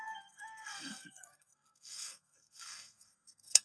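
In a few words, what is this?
grinder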